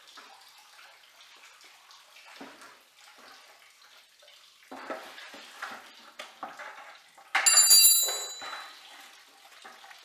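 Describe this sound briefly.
Engine coolant pouring from the Farmall 560's lower radiator hose outlet into a plastic bucket as the radiator is drained.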